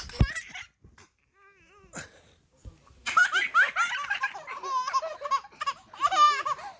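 Baby laughing while being tickled: a few short giggles, then a long run of belly laughs from about three seconds in, ending in one drawn-out squeal.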